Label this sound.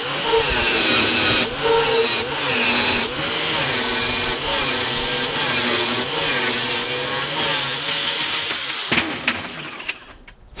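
power tool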